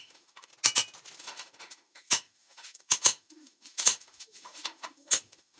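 Hammer tapping a punch held against a steel fence bracket: about eleven sharp metal-on-metal strikes, often in quick pairs, each with a brief ring.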